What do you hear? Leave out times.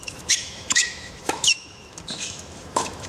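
Tennis rally on a hard court: sharp racket strikes and ball bounces in quick, irregular succession, with a few short sneaker squeaks.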